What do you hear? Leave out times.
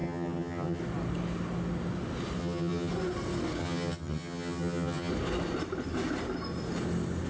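SEPTA Kawasaki light-rail trolley coming out of a tunnel portal and rounding a tight curve.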